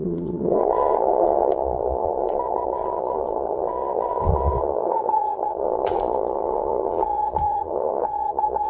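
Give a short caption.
Collins 75A-4 receiver's audio: band noise through a narrow filter, with steady whistle-like tones near 1 kHz coming and going.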